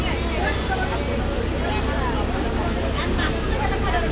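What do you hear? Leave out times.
Several people talking at once, indistinct voices over one another, over a steady low hum.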